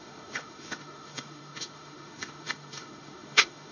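Kitchen knife slicing strawberries on a plastic cutting board: light, irregular clicks as the blade comes down on the board, about eight in four seconds, the loudest near the end.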